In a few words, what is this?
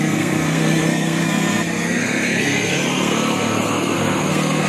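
truck engine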